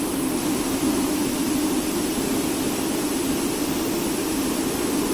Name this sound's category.
Soundscapes > Nature